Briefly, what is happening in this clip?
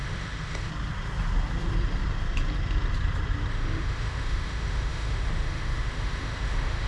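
Steady low rumble of distant road traffic, with a few short sharp clicks.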